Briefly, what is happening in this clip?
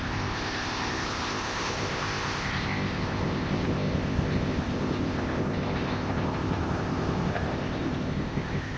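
Go-kart engine running at speed through a lap, heard from the driver's seat, with wind noise on the microphone.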